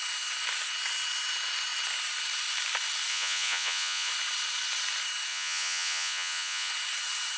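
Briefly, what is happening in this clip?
Wet-and-dry shop vacuum running steadily with a thin high whine, its hose sucking mouse-nest debris out of the coil springs of an old bench seat base. Occasional light clicks come from a metal tool and the nozzle knocking against the springs.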